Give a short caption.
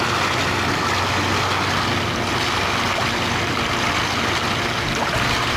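Swimming-pool water lapping and trickling steadily, with a steady low hum underneath.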